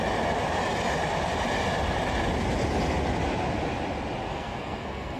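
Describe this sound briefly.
LNER A4 class three-cylinder Pacific steam locomotive Sir Nigel Gresley passing through at speed with its train of coaches.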